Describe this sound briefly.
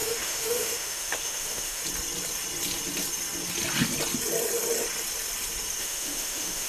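Kitchen tap running into a plastic popcorn bucket in the sink as it is rinsed out with soapy water.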